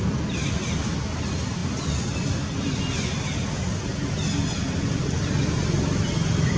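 Steady low outdoor rumble with faint, short high chirps about once a second.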